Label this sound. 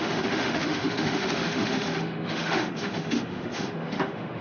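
vehicle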